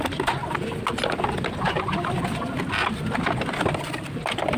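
Irregular light clicks and knocks of a scooter's plastic exhaust cover being handled and worked loose by hand, with a sharper knock about a second in and another near the end.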